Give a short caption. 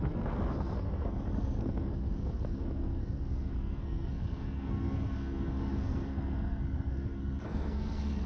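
Boat's outboard motor running at speed, with wind buffeting the microphone and water rushing and spraying along the hull.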